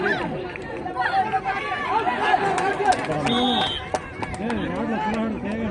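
Crowd of spectators chattering, many voices talking and calling out at once, with a short high whistle about three and a half seconds in.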